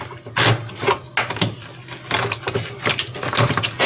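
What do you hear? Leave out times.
Irregular clicks, taps and scrapes of a knife and hand chipping and prying a block of ice off the trough beneath a refrigerator's freezer evaporator coil. The ice buildup is blocking the cold air from circulating to the lower compartment.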